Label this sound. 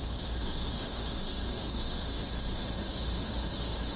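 crickets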